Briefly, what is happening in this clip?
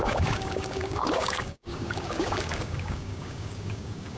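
Kayak paddling.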